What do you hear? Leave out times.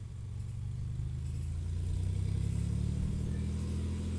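Cessna 205 Super Skywagon's single six-cylinder piston engine and propeller running at low power as the plane rolls along the runway.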